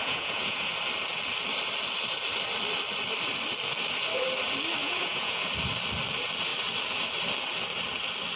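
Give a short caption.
A 30 cm red sparkler burning in the hand: a steady fizzing hiss with a fine crackle of sparks.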